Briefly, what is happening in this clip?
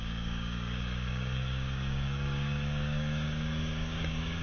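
Motorcycle engine running steadily at low speed.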